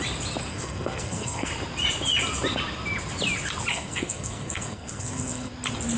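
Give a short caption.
Close chewing and sharp mouth clicks of someone eating raw, unripe banana. Behind it are birds chirping in short calls and a steady high insect buzz.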